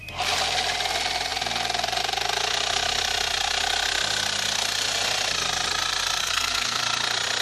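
Crafix electric reciprocating saw starting about half a second in and running steadily as its coarse-tooth blade saws through a thin-walled bamboo pole.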